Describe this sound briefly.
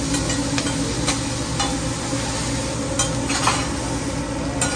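Vegetables sizzling on a hibachi flat-top griddle while a metal spatula scrapes and taps against the steel as they are stirred. A steady low hum runs underneath.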